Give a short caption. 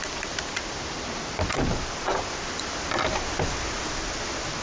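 Scattered clicks, knocks and rattles of plastic and metal parts as attachments are clipped onto a 20 V cordless jigsaw; the saw's motor is not running.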